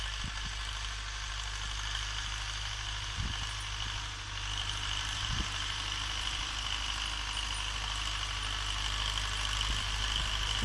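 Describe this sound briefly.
Tractor engine running steadily as it pulls a plough through the field.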